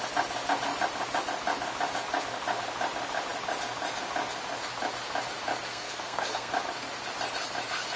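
A makiri knife blade being stroked back and forth on a whetstone: faint, quick, rhythmic scraping of steel on stone that thins out in the second half. A single sharp click comes near the end.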